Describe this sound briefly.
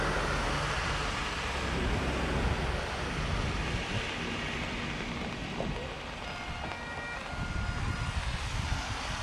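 Road traffic on a wet road.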